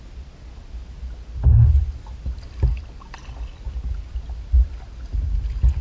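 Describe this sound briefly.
Low thumps and knocks on a plastic kayak hull as the boat is paddled and moved.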